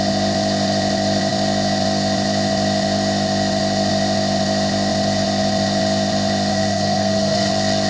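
Hot air rework station blowing air from its handpiece nozzle, a steady hiss with a constant whine. It is run at its maximum setting yet fails to melt the solder of the transistor it is aimed at.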